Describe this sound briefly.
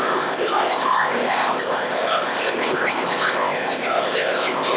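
Congregation chatter: many people talking at once in a large room, overlapping conversations with no single voice standing out.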